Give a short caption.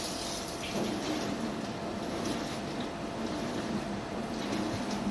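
Washing machine running.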